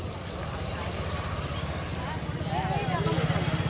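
Voices of a milling crowd over a low, throbbing rumble that swells louder about three seconds in.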